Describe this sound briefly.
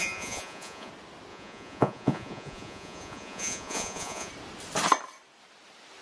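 Metal chain and weight plate of a weighted dip belt clinking and jingling as they are handled, in two spells.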